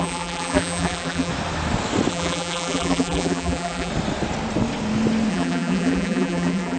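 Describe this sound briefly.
Car driving in town traffic, heard from inside with the window open.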